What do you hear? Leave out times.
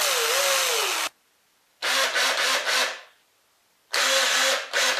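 Cordless drill spinning a length of wire to twist it into eyelets.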